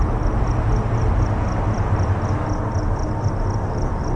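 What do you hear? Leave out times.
Crickets chirping in a steady, evenly pulsed high trill over a low, steady rumble.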